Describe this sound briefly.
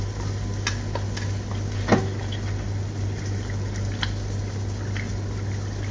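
Penne and tomato sauce sizzling in a hot pan over a gas burner while a wooden spatula stirs and the pan is tossed, with scattered clicks of the spatula against the pan.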